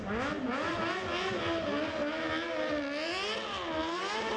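Sport motorcycle engine revving hard during a rear-tyre burnout, its pitch swinging up and down again and again as the throttle is worked.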